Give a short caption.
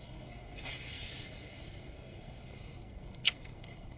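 Baitcasting reel in use during a cast: a few sharp clicks as the reel is handled.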